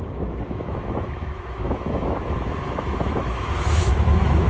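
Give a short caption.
Several BNSF diesel locomotives passing close by, their deep engine rumble growing louder as the lead units go past.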